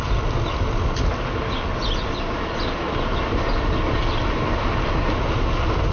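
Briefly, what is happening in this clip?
Steady low rumble of wind buffeting the microphone and wheels rolling during a bicycle ride, with a few faint clicks.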